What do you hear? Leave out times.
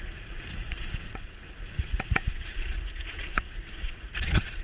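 Specialized Enduro mountain bike rolling fast down a gravel track: wind rumbling on the microphone and tyres crunching over gravel, with the bike rattling and clicking over bumps and a few harder knocks from rougher hits.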